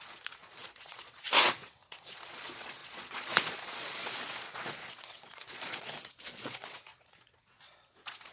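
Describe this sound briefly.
Plastic mailer and an inflatable air-column bubble bag crinkling and rustling as they are handled and pulled apart.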